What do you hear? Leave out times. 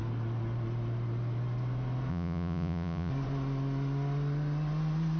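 Toyota Chaser drift car's engine running under throttle, heard from inside the cabin.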